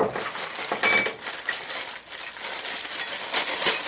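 Plastic bags and bubble wrap crinkling as drill-press handles are unwrapped by hand, with scattered light clinks and knocks of the metal parts and a sharper knock right at the start.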